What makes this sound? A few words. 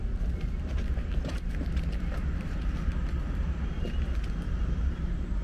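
air handler blower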